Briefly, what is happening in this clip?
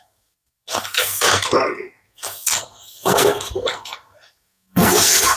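A rolling backpack being handled with its telescoping metal pull handle extended.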